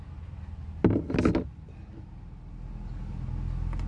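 Plastic cabin-filter access cover on a Ford Ranger unlatching with a sharp click about a second in, then a brief scraping rattle as it is pulled out. A low rumble builds near the end.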